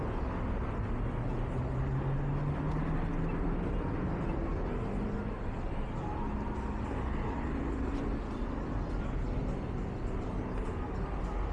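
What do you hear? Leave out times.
City street traffic: cars running and passing steadily.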